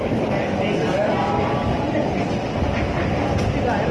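Busy market crowd: steady background chatter of many shoppers' voices, with no clear words.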